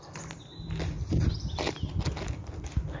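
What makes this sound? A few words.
footsteps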